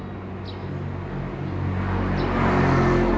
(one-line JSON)
{"title": "Wenchang Rd., Taitung City - Birds singing", "date": "2014-09-08 06:40:00", "description": "Birds singing, Traffic Sound, Morning streets\nZoom H2n MS+XY", "latitude": "22.79", "longitude": "121.13", "altitude": "44", "timezone": "Asia/Taipei"}